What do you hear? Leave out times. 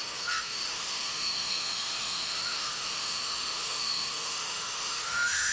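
Angle grinder with a polycarbonate paint-stripping disc grinding against metal, stripping paint and grime.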